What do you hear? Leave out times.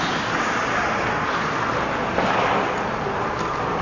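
Steady ice-rink noise during a hockey game: a continuous, even hiss with skates on the ice.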